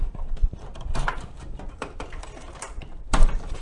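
Power cable connectors being pulled off drives inside a metal computer case: scattered clicks, scrapes and rattles of plastic connectors and wiring, with a louder knock about three and a half seconds in.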